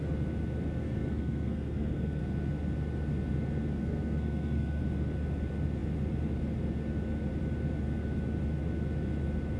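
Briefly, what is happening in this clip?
Steady cabin drone of a Boeing 737-800 in flight, heard from inside near the wing: its CFM56-7B engines and the airflow, with a thin steady whine held over the low roar.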